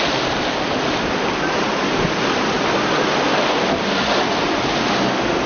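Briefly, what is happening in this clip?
Waves breaking and water rushing in rough surf, steady throughout, with wind on the microphone.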